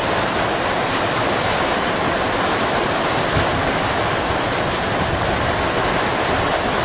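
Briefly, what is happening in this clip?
Heavy rain falling steadily, a dense, even hiss with no thunder.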